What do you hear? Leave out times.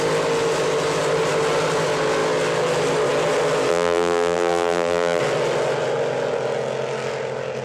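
Several unlimited displacement-class race boats' supercharged engines running at full throttle.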